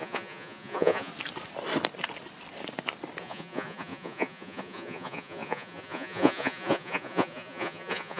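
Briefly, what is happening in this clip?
Close-miked eating of chocolate Oreo cream cake.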